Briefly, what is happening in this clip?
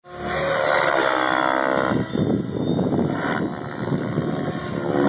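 Radio-controlled helicopter flying aerobatics overhead, its rotor and drive whine sliding up and down in pitch as it manoeuvres.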